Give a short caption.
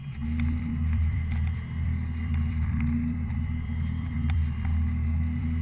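A fishing boat's motor running at a steady low hum.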